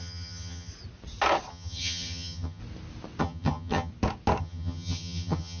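Plastic Toyota hubcap being handled: one knock, then a quick run of about six clicks and knocks a little past halfway, and one more knock near the end.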